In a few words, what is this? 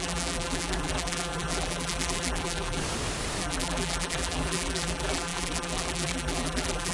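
pink noise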